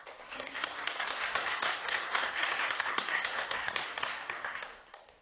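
Small audience applauding, the clapping swelling about half a second in and dying away near the end.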